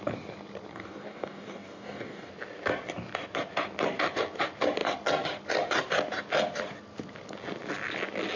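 A knife blade cutting and prying into the rubber sole of an Adidas sneaker. About three seconds in comes a rapid run of sharp cracks and snaps, several a second, for about four seconds, with quieter rustling and scraping before and after.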